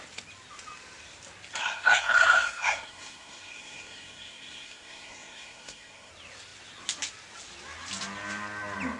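Aseel chickens calling in a shed: a loud, harsh squawk about one and a half seconds in that lasts about a second, then near the end a low, drawn-out call that drops in pitch as it ends.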